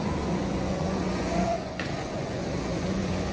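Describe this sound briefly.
Go-kart engine running hard round a track, its pitch rising each time it accelerates along a straight and falling off into the corners, again and again.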